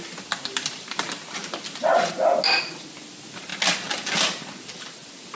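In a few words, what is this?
plastic bag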